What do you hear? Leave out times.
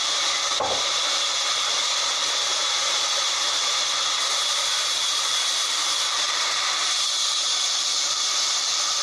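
Vertical band sawmill blade ripping lengthwise through a log, a steady high hiss of the blade in the wood.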